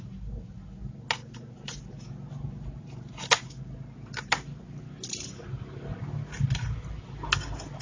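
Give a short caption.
Small screwdriver clicking and scraping on the screws and metal hard-drive bracket of an Asus A43S laptop as the screws are undone.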